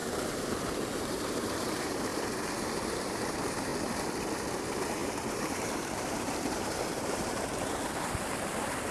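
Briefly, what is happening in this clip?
Steady rush of water gushing from a spillway outfall pipe into a small creek running high with floodwater.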